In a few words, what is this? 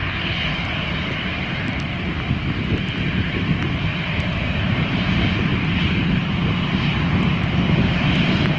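jet engine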